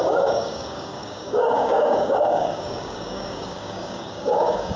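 A dog barking in three short bursts, one at the start, one about one and a half seconds in and a shorter one near the end.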